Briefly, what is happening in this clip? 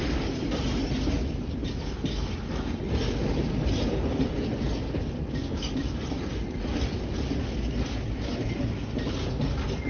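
Freight train of covered hopper wagons rolling past: a steady rumble of steel wheels on rail, with frequent clicks as the wheels run over the track.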